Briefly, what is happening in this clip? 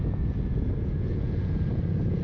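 Indian Scout Sixty's liquid-cooled V-twin running under way, with wind rushing over the microphone.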